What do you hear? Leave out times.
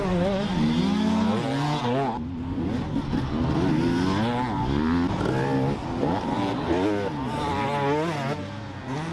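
Several off-road dirt bike engines revving hard, their pitch rising and falling over and over as the riders throttle on and off over the track's hills and jumps.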